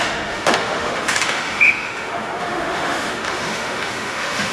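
Ice hockey play on an arena rink: skates scraping the ice, with sharp clacks of sticks and puck about two-thirds of a second and a second and a quarter in. A short high ping comes a little under two seconds in.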